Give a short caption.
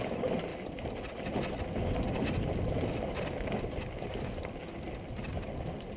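Mountain bike rolling along a dry dirt singletrack: tyres crunching over the dirt and a continuous clattering rattle from the bike.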